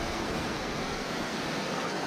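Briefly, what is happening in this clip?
Small ocean waves breaking and washing up on a sandy shore in a steady surf wash.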